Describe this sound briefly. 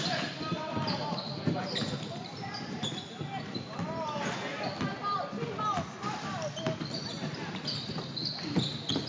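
A basketball bouncing on a hardwood gym court during a game, with players and spectators talking and calling out in a large, echoing hall.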